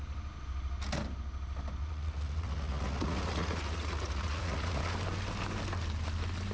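Honda Pioneer 1000 side-by-side's parallel-twin engine running steadily, with a single metal clank about a second in as an aluminium loading ramp is set on the trailer. From about two and a half seconds the engine works harder and the tracks churn as the machine backs down the ramps onto the snow.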